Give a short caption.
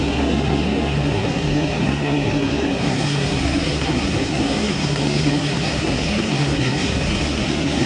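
Several pneumatic jack hammer rock drills running at once, a continuous hammering racket, as blast holes about 3 m deep are drilled into a tunnel face. A steady low hum runs underneath.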